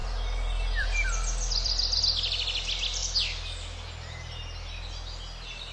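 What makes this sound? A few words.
bird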